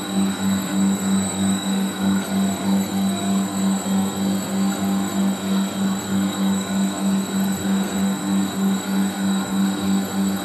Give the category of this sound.
Soundscapes > Urban